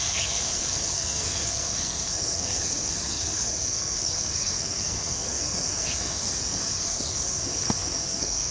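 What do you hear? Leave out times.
Steady high-pitched insect chorus droning without a break.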